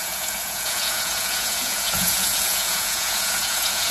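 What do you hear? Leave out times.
Soft clicks of chopsticks picking at a plastic takeout tray.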